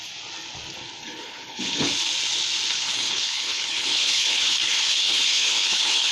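Onions and spices sizzling softly in oil in a steel kadhai; about two seconds in, chopped tomatoes are tipped in and the sizzle jumps loud, growing louder again as more tomato goes into the hot oil.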